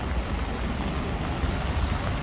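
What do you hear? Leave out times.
Rain falling on an umbrella overhead and on wet pavement: a steady, even hiss.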